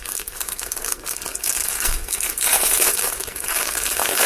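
Clear plastic packaging bags crinkling as hands handle and pull them open, the crackling growing louder about halfway through.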